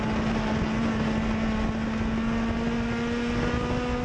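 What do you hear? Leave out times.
Dirt-track race car engine heard from inside the car at racing speed.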